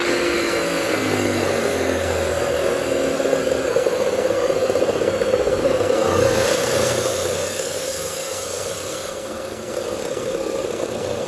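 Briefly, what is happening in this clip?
Abrasive chop saw cutting through perforated square steel tubing, the blade grinding steadily through the metal.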